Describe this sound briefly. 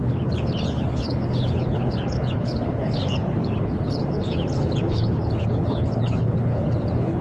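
Small songbirds chirping and tweeting: many short, high chirps in quick runs throughout, over a steady low rumble.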